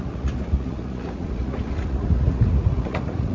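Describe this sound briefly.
Twin-engine jet airliner on short final approach, its engines a low, uneven rumble.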